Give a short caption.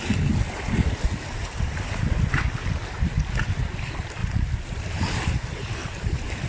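Wind rumbling on the microphone over small sea waves splashing against rocks.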